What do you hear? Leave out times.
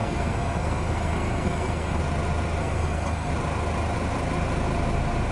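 Diesel railcar engine running steadily, heard from the driver's cab.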